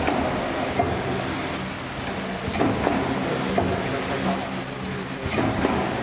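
Automatic packaging machine with pneumatic actuators running: a steady mechanical hum with sharp clicks or knocks repeating about once a second as it cycles.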